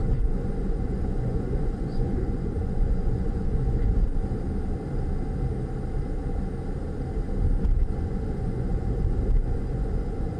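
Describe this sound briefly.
Steady low rumble of road and engine noise inside a car's cabin as it drives along at town speed.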